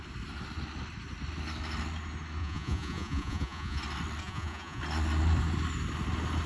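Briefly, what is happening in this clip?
John Deere loader tractor driving across a hay field.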